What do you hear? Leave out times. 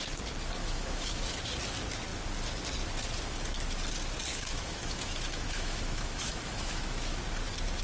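Crepe paper rustling and crinkling in irregular short crackles as hands stretch and spread the cut paper petals.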